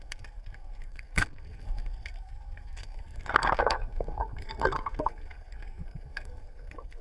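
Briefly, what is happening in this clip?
Underwater sound picked up by a camera in a waterproof housing.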